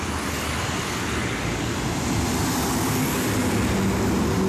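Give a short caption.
Heavy highway traffic passing close by: lorries and cars, a continuous mix of diesel engine rumble and tyre noise.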